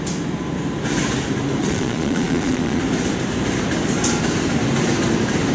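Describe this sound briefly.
CC 203 diesel-electric locomotive drawing a passenger train into the station. Its engine and the running gear grow steadily louder as it approaches.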